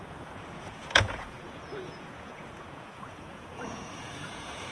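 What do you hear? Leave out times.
Handling of pole-fishing tackle at the seatbox.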